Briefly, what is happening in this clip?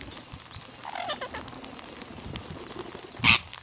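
Rose-ringed parakeets feeding on scattered grain: a dense patter of small clicks from beaks picking and cracking seeds on the ground, with a few short calls and several louder sudden sounds.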